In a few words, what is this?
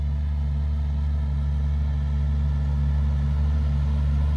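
tractor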